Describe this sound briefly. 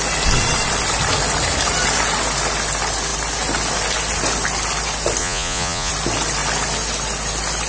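Thick beef gravy bubbling and sizzling in a pan as it reduces and thickens, a steady low hiss.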